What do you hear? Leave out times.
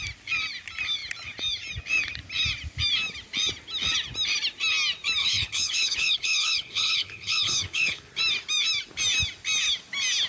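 A bird giving a rapid series of harsh, repeated calls in two long bouts.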